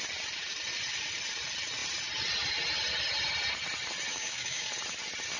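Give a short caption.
Angle grinder with a thin cut-off disc cutting into a metal part held in a vise: a continuous loud grinding hiss over the motor.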